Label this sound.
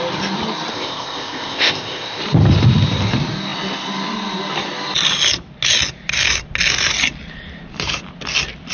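mortar scraping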